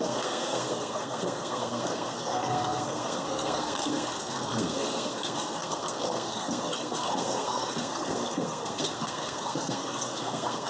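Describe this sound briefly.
Small clear plastic packet crinkling in the hands, with quiet eating and chewing, over a steady background hiss.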